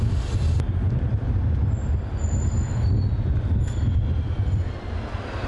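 Outdoor street ambience dominated by a steady low rumble, with no clear single event.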